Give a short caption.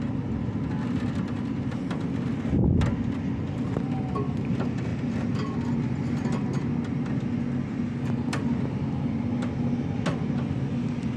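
Scattered sharp ticks of wind-driven rain striking the window glass over a steady low hum.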